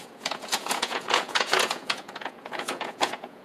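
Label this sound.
paper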